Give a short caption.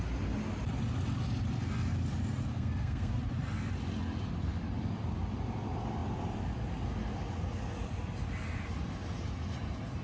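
Motorcycle on the move on a highway: a steady low rumble of wind, engine and road noise.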